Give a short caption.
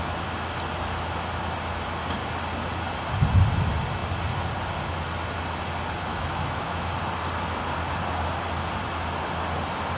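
Night insects, likely crickets, trilling in one steady high-pitched tone over a steady low hum, likely the inflatable pumpkin's blower fan.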